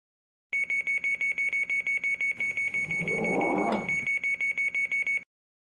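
Train door-closing warning: a rapid, steady high-pitched beeping of about eight beeps a second, with the doors sliding shut partway through. It starts about half a second in and cuts off suddenly.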